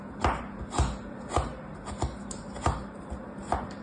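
Plastic toy knife chopping through a molded block of kinetic sand, crisp cutting strokes about every half second, some eight in all.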